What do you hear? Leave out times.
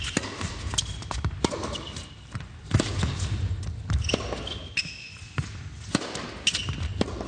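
A tennis serve and baseline rally.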